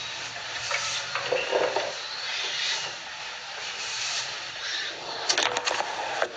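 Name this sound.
voice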